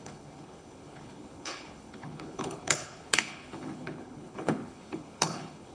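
Several sharp clicks and clacks of a hand tool and hose clamp as the clamp is fitted onto the coolant hose at the expansion tank, the loudest ones around the middle.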